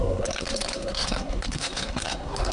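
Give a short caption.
Thin clear plastic packaging crinkling and rustling in irregular bursts as sleeves of sticker sheets and clear plastic pieces are handled.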